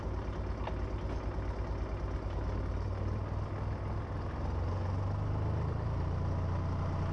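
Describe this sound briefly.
1967 IHC 423 tractor's diesel engine running steadily as the tractor drives.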